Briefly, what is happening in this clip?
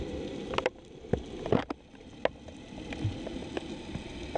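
Underwater sound picked up by a camera held on a pole.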